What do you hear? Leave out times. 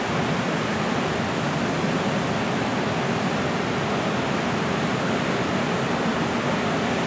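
Creek water rushing in a steady, unbroken rush.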